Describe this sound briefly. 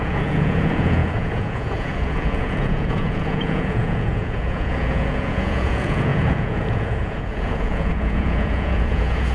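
A large vehicle's engine and tyres on wet road, heard from inside the cab while driving.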